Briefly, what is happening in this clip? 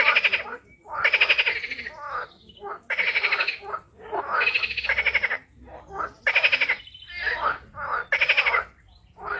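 Several animals calling over and over in a chorus.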